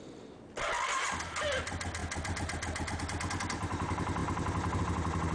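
A four-wheeler (ATV) engine cold-starts in below-freezing air, catching at once about half a second in. It settles into a steady idle with fast, even firing pulses, a sign that it started readily in the cold.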